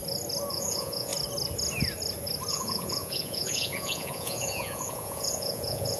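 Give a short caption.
Insects chirping in trains of regular high pulses that stop and start, over a steady high insect whine, with birds giving many short falling chirps.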